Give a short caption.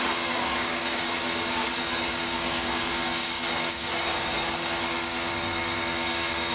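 Pressure washer running, its pump motor humming steadily under the hiss of the water jet as it washes down the brake drum and a removed wheel.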